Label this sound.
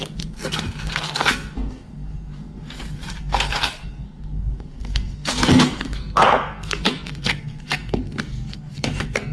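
slime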